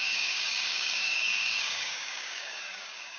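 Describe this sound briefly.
Hand-held electric drill spinning a valve-seat grinding stone against a 45-degree diamond dressing tip, redressing the stone's face.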